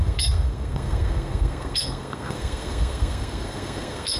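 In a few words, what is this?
woodpecker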